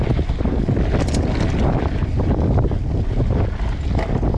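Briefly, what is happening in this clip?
Wind buffeting the microphone of a camera on a mountain bike ridden fast along a forest trail, with frequent rattles and knocks from the bike over rough ground.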